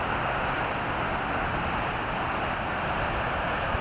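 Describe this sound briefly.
Albion Falls, a tiered cascade waterfall, rushing steadily: an even, unbroken rush of falling water.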